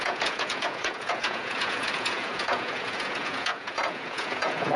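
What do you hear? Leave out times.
Thunderstorm rain.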